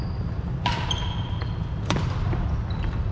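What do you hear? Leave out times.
Badminton rackets striking a shuttlecock in a singles rally.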